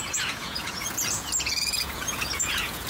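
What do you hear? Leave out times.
Several small songbirds in a mixed finch and softbill aviary chirping and calling: many short, high chirps scattered throughout.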